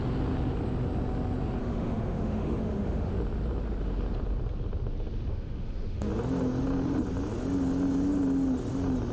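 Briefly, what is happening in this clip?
Sea-Doo jet ski engine running at speed, under a heavy rush of wind and water spray over the craft-mounted camera.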